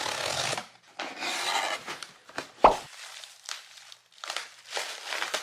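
Packaging being crinkled and torn open while unboxing a baby-bottle drying rack set, in a run of rustling bursts. One sharp knock about two and a half seconds in is the loudest sound.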